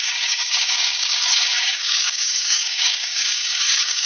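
A steady hiss.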